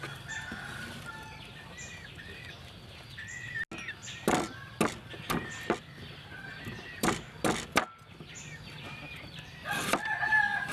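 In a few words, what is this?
rooster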